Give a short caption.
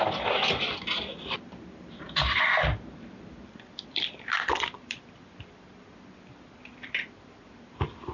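Whisk beating creamed butter, sugar and egg in a glass bowl: fast scraping strokes in two long runs with a short pause between them. A few separate louder knocks and scrapes come before the runs.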